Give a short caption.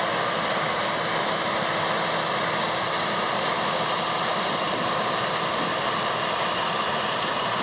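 New Holland TF46 combine harvester running under load while harvesting corn with a Capello R8 corn header. The engine and threshing machinery make a loud, steady, unbroken noise.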